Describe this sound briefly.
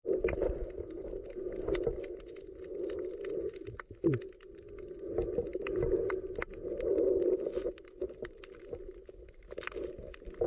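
Muffled underwater sound through an action camera's waterproof housing as the diver swims and handles a sea urchin: a steady low hum with scattered clicks and knocks.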